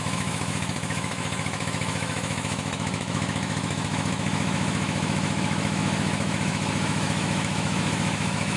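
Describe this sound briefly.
Large vertical band sawmill running with a steady drone as a long plank is fed through the blade and ripped lengthwise.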